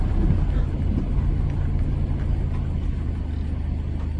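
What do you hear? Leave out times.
Car engine running with a steady low hum.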